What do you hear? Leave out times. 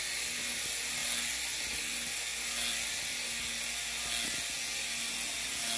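Tiny 612 coreless motor and homemade gearbox of a supercapacitor-powered micro foam model airplane spinning its 45 mm prop: a steady high whine with a ratcheting gear buzz.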